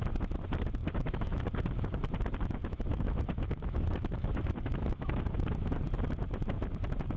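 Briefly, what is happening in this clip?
Wind buffeting the microphone over the steady low rumble of a car ferry's engine.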